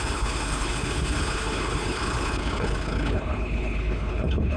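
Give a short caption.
Wood lathe running while a turning gouge cuts into a spinning cast acrylic resin duck-call blank, a steady scraping cut over the motor's hum.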